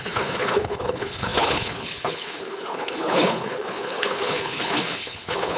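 Hardtail dirt jump bike riding through jumps and berms: tyres rolling, landing and skidding on packed dirt, coming in several louder surges.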